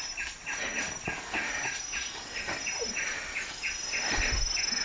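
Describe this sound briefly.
Forest insects calling.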